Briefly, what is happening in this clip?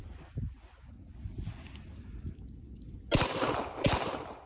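Beretta 92 pistol fitted with a muzzle compensator being fired.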